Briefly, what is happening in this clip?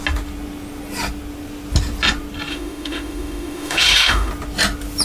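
Road bike's 9-speed chain running fast over the rear cassette and derailleur pulleys, a continuous rattling, grinding whir full of small clicks: the grinding drivetrain noise that the owner puts down to a stretched chain.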